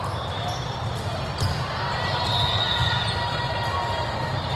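Echoing din of a busy indoor volleyball hall during a rally: many overlapping voices from players and spectators, with the sharp smack of a ball being hit about one and a half seconds in.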